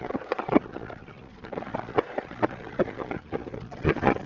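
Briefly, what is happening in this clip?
Metal 700R4 transmission parts from the low/reverse roller clutch clinking and scraping as they are wiped with a rag and handled on the workbench, in short irregular knocks.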